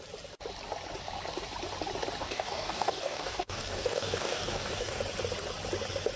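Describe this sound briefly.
Slices of meat sizzling in oil on a very hot stone over charcoal: a steady sizzling hiss that changes abruptly in level and tone several times.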